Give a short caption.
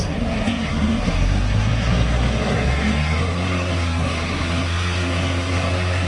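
Volvo L120F wheel loader's six-cylinder diesel running, its engine speed stepping up and down as the machine drives and works its boom.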